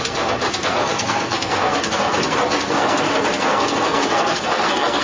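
1925 Breda steam road roller driving past up close, its steam engine running with a fast, even clatter of several beats a second.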